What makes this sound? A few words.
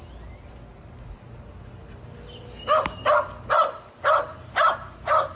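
dog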